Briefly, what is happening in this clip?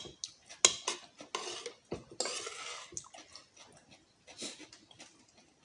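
Eating instant noodles up close: chewing and slurping, with a metal spoon and fork clinking against the bowl.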